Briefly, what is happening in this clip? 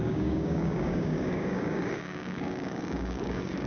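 Engines of several 125cc/150cc racing motorcycles buzzing together at high revs as a pack passes through a corner, their pitch rising and falling.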